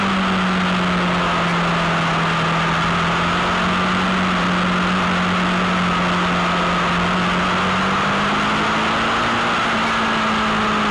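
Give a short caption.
Sport motorcycle engine running at road speed under heavy wind rush; its pitch sinks and rises gently with the throttle.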